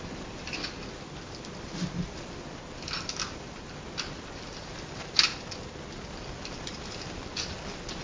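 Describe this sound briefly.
Scattered small clicks and taps.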